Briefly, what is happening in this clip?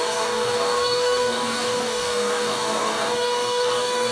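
Bissell upright vacuum cleaner running on carpet.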